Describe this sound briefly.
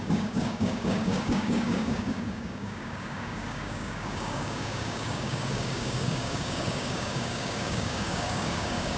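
Harzer Schmalspurbahnen class 99.72 narrow-gauge 2-10-2T steam locomotive running in, its cylinder drain cocks open.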